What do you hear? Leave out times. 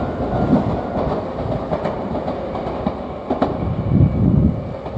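Nankai 6000 series electric train passing close by.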